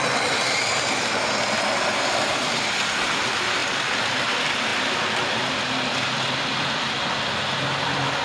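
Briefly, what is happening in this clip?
Model railway trains running along the layout's track.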